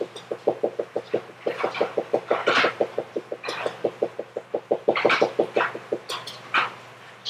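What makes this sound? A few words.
dog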